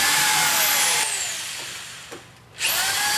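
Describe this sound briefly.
Cordless drill-driver running in six bursts, driving screws into a rolling shutter's aluminium guide rails; the first three runs are short and the last three longer, each rising in pitch as the motor speeds up and falling as it slows. A few light clicks come between the runs.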